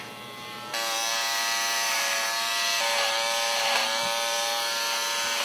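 Electric hair clippers buzzing as they trim a beard. The buzz grows much louder about half a second in as the clippers are pressed to the face, and it dips briefly in pitch several times.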